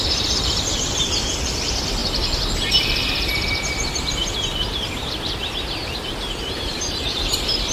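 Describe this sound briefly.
Several small songbirds chirping and trilling without pause, their rapid high calls overlapping over a steady low background hiss.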